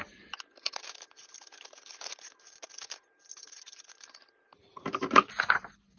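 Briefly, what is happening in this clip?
Scissors cutting through a sheet of paper in irregular stretches, with paper rustling and crinkling as it is handled.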